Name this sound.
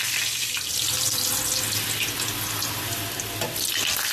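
deep frying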